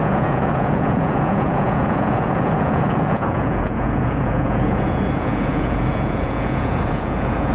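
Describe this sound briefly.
Steady rumbling noise on a boat deck: wind buffeting the microphone mixed with a boat's engine running and water against the hull.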